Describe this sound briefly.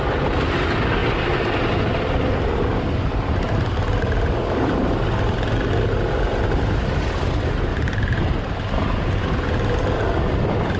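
Off-road motorcycle engine running on a dirt trail, its pitch rising and falling with the throttle, mixed with wind rushing on the helmet microphone.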